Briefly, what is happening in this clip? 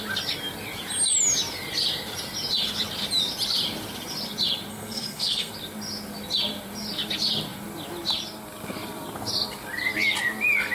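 Small garden birds chirping almost without a break, with a few lower twittering phrases in between.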